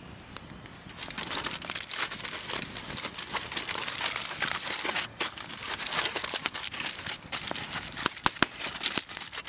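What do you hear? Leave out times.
Aluminium foil being crumpled and crinkled by hand as it is wrapped around a cut potato.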